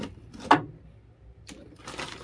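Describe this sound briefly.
Clunks and knocks of a plastic upright vacuum cleaner and its metal handle being handled and stowed in the back of a van, with rustling between them.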